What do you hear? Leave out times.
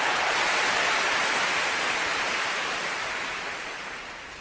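Large arena audience applauding.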